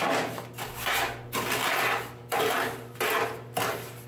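Trowel scraping and sloshing through wet, soupy sand-and-cement mortar in a plastic tub, mixing it in about five strokes less than a second apart.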